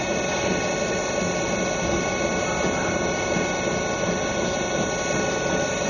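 Packing-peanut extruder running steadily: a constant machine hum with several steady whining tones over it.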